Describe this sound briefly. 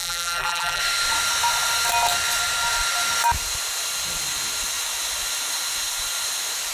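GOOJODOQ handheld high-speed turbo fan running with a steady high whine over a rush of air, a bit loud.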